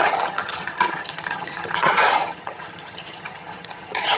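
A spoon stirring wet dal in a metal pressure cooker pot, scraping through the contents with several knocks against the pot, quieter in the second half.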